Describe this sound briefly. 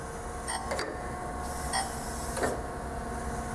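Acer AGS-1020AHD surface grinder running on automatic feed.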